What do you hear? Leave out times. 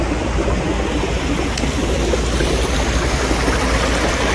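Small rocky stream running beside the path, a steady rushing and trickling of water that grows gradually louder.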